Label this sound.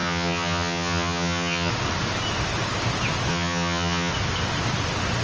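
river water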